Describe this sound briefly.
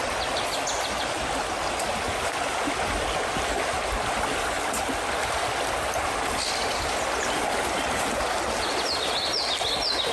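Steady rushing outdoor noise like a running stream.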